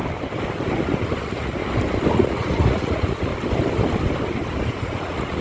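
Wind buffeting the microphone over the wash of small waves breaking on a sandy beach, an uneven rumbling noise with no steady tone.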